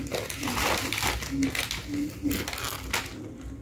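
Plastic packet of champagne biscuits (ladyfingers) crinkling as biscuits are taken out: a run of irregular crackles that dies away about three seconds in.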